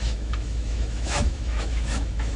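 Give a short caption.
Scattered light knocks, clicks and rustling as a person moves about and handles things on a wooden desk and dresser, over a steady low hum.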